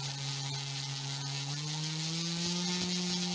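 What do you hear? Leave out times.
C6374 200kV brushless outrunner motor on a 12S pack spinning a propeller, its whine stepping up in pitch several times and getting louder as the throttle is advanced. The load rises to about 34 amps, around 1.6 kW.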